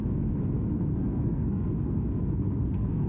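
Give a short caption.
Steady engine and airflow rumble inside the cabin of a Boeing 737 MAX 8 with CFM LEAP-1B engines.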